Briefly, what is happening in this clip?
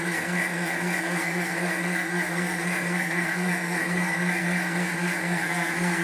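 Electric mixer grinder (mixie) with a stainless-steel jar running steadily at full speed, a loud hum with a high whine, as it grinds soaked rice and water into a thin, smooth batter.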